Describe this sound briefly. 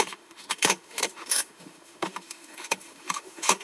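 Stainless steel saucepan being rinsed under a running tap in a stainless steel sink: irregular metallic clanks and knocks of the pan against the sink, with splashing water and a steady low hum underneath.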